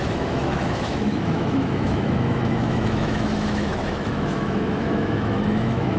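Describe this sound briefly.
Inside a 2002 Orion VII CNG city bus under way, its Detroit Diesel Series 50G natural-gas engine and drivetrain whining with road noise. The whine rises and falls in pitch as the bus speeds up and slows.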